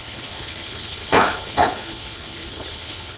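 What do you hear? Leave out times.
Raw shrimp sizzling steadily in hot olive oil in a pan.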